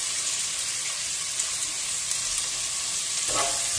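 Sliced onions sizzling steadily in hot oil in a nonstick pot. Towards the end a spatula stirs them, scraping against the pan.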